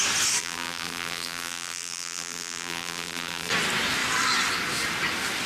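Rustling of cloth as wrap-around trousers are pulled on and wrapped, in two brief bursts, over a steady background hum of a large hall.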